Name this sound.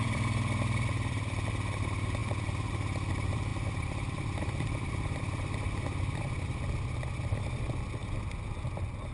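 motorcycle engine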